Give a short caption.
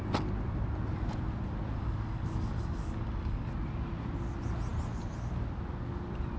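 Steady low rumble of road traffic with a faint held engine hum.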